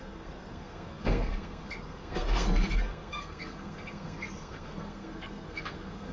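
Caterpillar excavator's diesel engine running steadily, heard from inside the cab. Demolished concrete crashes down twice: briefly about a second in, then louder and longer around two to two and a half seconds in.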